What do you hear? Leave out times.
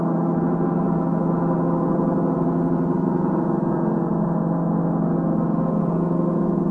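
Gong played in reverse: a steady, dense wash of many overtones over a deep hum, with no strikes heard.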